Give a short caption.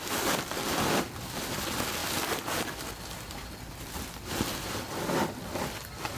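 Freshly picked tea leaves rustling and a woven plastic sack crinkling as armfuls of leaves are stuffed and pressed down into it, an uneven crackling and rustling that comes and goes.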